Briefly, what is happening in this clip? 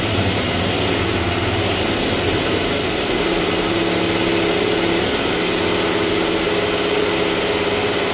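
Electric mixer whipping cream with powdered sugar.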